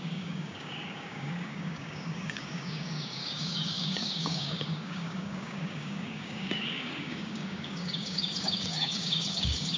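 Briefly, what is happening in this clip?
Songbirds singing in the woods: scattered short high songs and chirps.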